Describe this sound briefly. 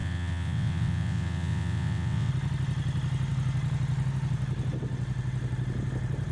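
Moto Guzzi V100 Mandello S's transverse V-twin engine idling steadily.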